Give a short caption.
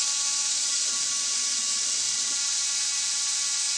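Dremel-type rotary tool spinning at high speed with a steady high whine, driving the cutter of a homemade CNC engraver, while salvaged photocopier stepper motors hum in short moves of changing pitch as the axes travel.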